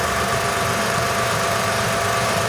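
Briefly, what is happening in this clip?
Daewoo Matiz engine idling steadily.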